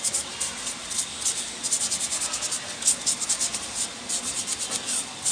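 Quick repeated scratchy rubbing strokes as a dirty 18-volt plastic cooling fan is wiped and scrubbed clean by hand.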